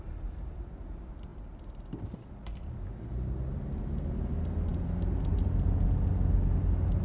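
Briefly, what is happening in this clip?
Car engine and tyre noise heard from inside the cabin while driving on a snow-covered road. The rumble eases off as the car slows for a red light.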